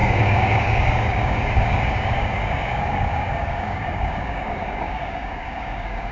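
London Overground Class 710 electric multiple unit running away from the platform, its motor whine and wheel rumble fading steadily as it recedes.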